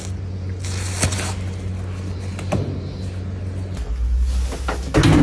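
Plastic shopping bags rustling and tools knocking as they are handled, over a steady low hum. A few sharp clicks, then a loud thump a little over four and a half seconds in.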